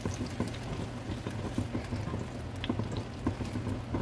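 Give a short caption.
Diced onion and tomato sizzling in hot oil in a nonstick pot, with a scatter of small crackles and pops while a spatula stirs them. A low steady hum runs underneath.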